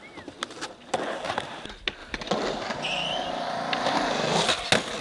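Skateboard wheels rolling on concrete, with a series of sharp clacks of the board, the two loudest coming close together near the end.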